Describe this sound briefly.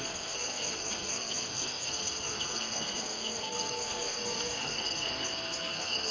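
Crickets trilling steadily, several overlapping high, pulsing chirr lines.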